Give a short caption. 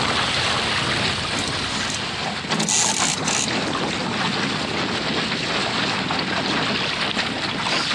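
Water rushing and splashing along the hull of a small plywood skiff under way in choppy water, with wind buffeting the microphone.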